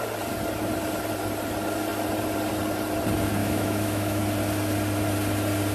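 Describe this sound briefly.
Outboard motor of a small inflatable boat running steadily under way.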